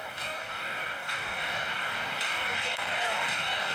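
A softball bat striking the ball once, a single sharp crack about three seconds in, over steady background crowd noise.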